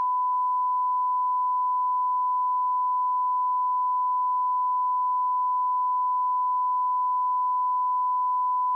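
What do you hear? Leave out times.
Continuous 1 kHz sine-wave television test tone, a single pure pitch held at a constant level.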